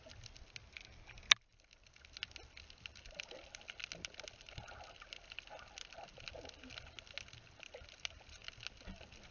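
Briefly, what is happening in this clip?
Underwater sound picked up by a submerged camera: a steady wash of moving water with many faint crackles and clicks.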